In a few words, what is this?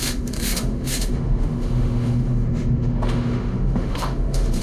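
bike fork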